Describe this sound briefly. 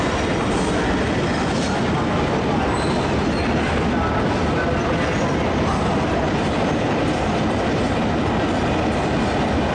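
A freight train hauled by GBRf Class 66 diesel locomotives passing close at low speed.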